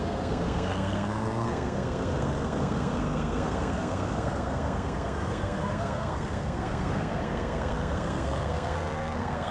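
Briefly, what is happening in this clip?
Many classic Vespa scooters' small two-stroke engines running together as a procession rides past close by on a steep climb. Their engine notes overlap and rise and fall as the scooters pass.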